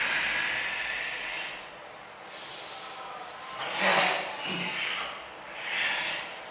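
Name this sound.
breathing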